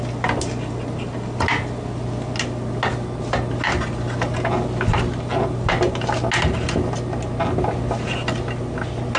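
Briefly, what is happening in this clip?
Irregular small clicks, taps and plastic rattles of hands working a tight-fitting connector of the switch membrane (touch pad) cable loose from a gas range's control board, with a steady low hum underneath.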